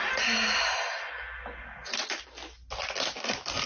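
A long sigh, then the crackling of a snack chip bag being handled, a quick run of sharp crinkles over the last two seconds.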